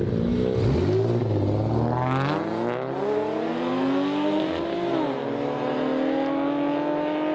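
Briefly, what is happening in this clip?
Street-race cars at full throttle.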